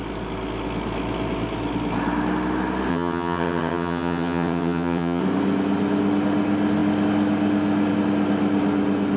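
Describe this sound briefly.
Truck-mounted borewell drilling rig running.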